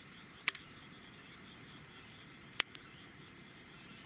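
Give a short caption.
Crickets chirping in a steady high trill.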